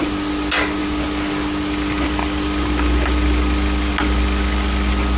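A few scattered light clicks and taps, one slightly longer about half a second in, over a steady background hum.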